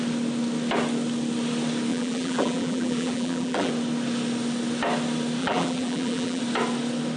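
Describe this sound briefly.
Ground beef and onions sizzling on a hot steel flat-top griddle.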